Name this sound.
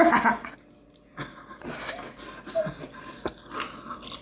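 chip bag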